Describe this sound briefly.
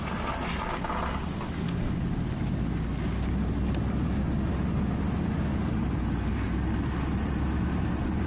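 Steady engine drone and road noise heard from inside a moving car's cabin, a low hum under an even hiss of tyres and wind.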